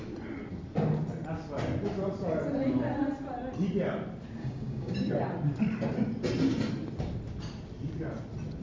Zenklova street, buffet
At Zenklova street in Liben, there is an old butcher shop and cheap popular meat buffet, where working class comes for lunch.
5 December 2010, 13:54